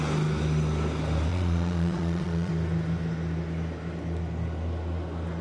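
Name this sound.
engine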